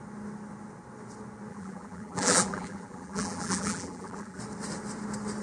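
Paper rustling and sliding as a printed instruction sheet is handled and turned around on a cutting mat, with the loudest rustle about two seconds in and softer rustles after it.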